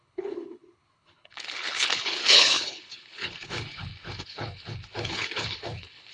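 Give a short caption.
Dry broken spaghetti pouring into a stainless steel pot, in several spells of crisp pattering and clattering on the metal.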